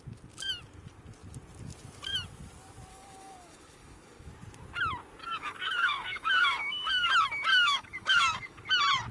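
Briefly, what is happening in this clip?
Herring gulls calling.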